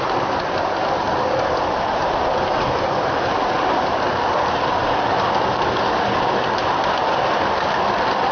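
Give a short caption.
G-scale model train running along garden railway track, heard from a car riding in the train: a steady rolling rumble of wheels on rail with a few faint clicks.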